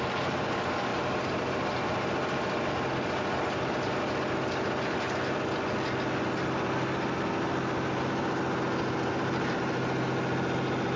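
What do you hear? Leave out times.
Unimog engine running at a steady, even speed, heard from inside the cab while driving slowly.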